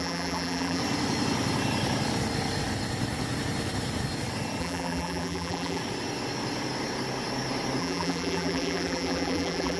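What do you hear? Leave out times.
Cummins ISX15 inline-six heavy-truck diesel engine running steadily on a test stand, with a steady high whine over the engine note; the seller says this used engine runs excellently.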